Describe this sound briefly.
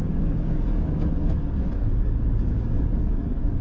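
Steady low rumble of a van on the move, with engine and tyre noise heard from inside the cab.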